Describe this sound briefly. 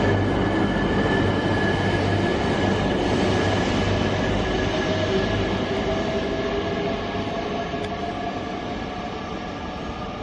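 Genbi Shinkansen, an E3-series bullet train, pulling away along the platform and accelerating, its motor whine slowly rising in pitch over the running noise.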